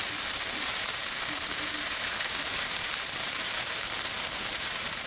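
Green chilli paste and garlic paste frying in hot mustard oil in a non-stick pan: a steady sizzle.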